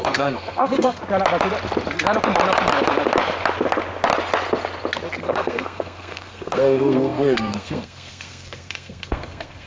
Kibati - Kibati, DRC- gunfire
FARDC and CNDP rebels clash near Kibati, north of Goma Democratic Republic of Congo. November 2008. AK47, RPG, gunfire, war, Congo, rebels, humanitarian crisis, Africa.
Democratic Republic of the Congo, November 2008